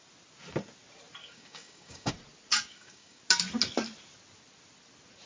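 An insulated water bottle being thrown and knocking about: a few separate knocks, the loudest about two seconds in, then a quick cluster of clattering hits just after four seconds.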